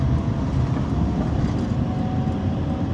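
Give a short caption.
Steady engine and road noise heard from inside a moving bus, with a faint whine that glides slowly in pitch now and then.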